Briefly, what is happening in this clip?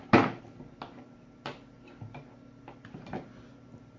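Test leads and alligator clips being handled on a silicone work mat: scattered clicks and light knocks.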